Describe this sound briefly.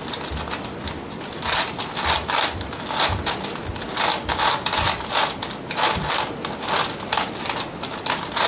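V-Cube 7 (7x7x7 plastic puzzle cube) being turned by hand: rapid, irregular clicking and clacking of its layers, in bursts with short pauses between runs of turns.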